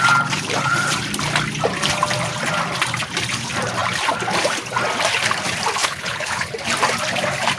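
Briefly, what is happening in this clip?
Shallow muddy water splashing and trickling in a nearly drained concrete catfish pond, with many small irregular splashes as large catfish thrash and hands work through the mud.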